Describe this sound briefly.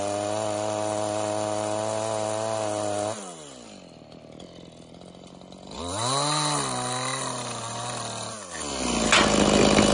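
Chainsaw running steadily at high revs while ripping a flat lengthwise along a log, its pitch wavering slightly under load.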